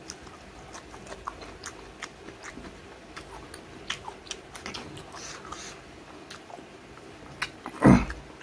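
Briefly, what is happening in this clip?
Close-miked chewing and eating by hand: many small wet mouth clicks as a man chews mouthfuls of rice and curry.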